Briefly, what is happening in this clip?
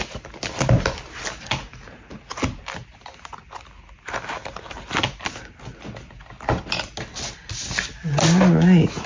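Paper planner pages rustling and tapping as they are fitted back onto the metal rings of a ring-bound planner.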